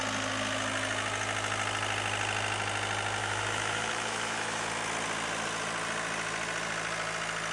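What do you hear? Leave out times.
Hyundai Robex mini excavator's diesel engine running.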